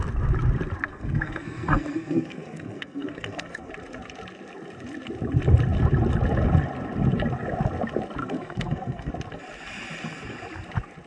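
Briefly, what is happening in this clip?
Bubbling and rushing water heard underwater through an action camera's housing.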